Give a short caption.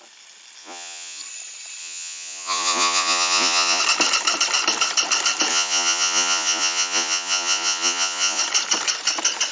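Small steam plant of a propane-fired vertical boiler: steam hissing.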